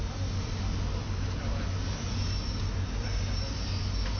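Steady low rumble of running machinery with a thin, steady high whine above it.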